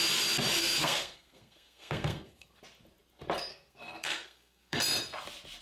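Cordless drill spinning at speed for about a second and a half, drilling a pilot hole into an MDF board for a rail screw, with a steady high whine. Then several separate clunks and clatters as the drill is set down and the aluminium rail parts are handled on the workbench.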